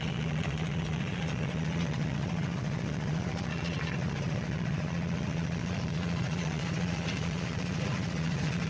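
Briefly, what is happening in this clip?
Boat engine running steadily at an even pitch, with no change in speed.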